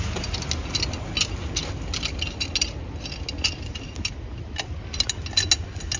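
Light metallic clicks and clinks from a tool working a rear brake caliper, winding the caliper piston back in to test whether the caliper is still good. The clicks come irregularly, several a second, thinning out about halfway through.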